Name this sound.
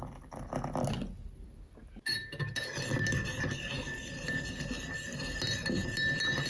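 spoon in mug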